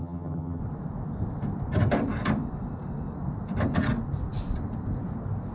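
Knipex pliers wrench clicking and clacking against the sheet-steel edge of a 1955 Snap-on KR61 tool chest as it is clamped on and squeezed to press the bent edge flat. Two short clusters of metallic clicks, about one and a half seconds in and again about three and a half seconds in, over a steady low rumble.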